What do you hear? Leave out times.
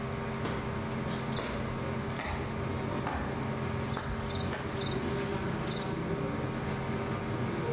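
Steady hum from a public-address system, with scattered light knocks and clicks.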